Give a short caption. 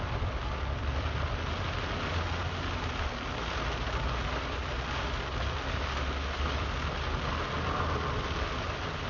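Heavy rain drumming on a car's roof and windshield, heard from inside the cabin, as a dense, steady hiss over a low rumble.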